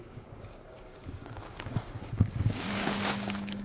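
Dry fallen leaves rustling and crunching as a hand reaches into the leaf litter to pick a mushroom, with scattered small crackles at first and a louder rustle about three seconds in. A steady low hum starts shortly before the end.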